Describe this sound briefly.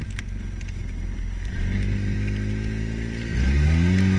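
Side-by-side UTV engine running as it drives through snow.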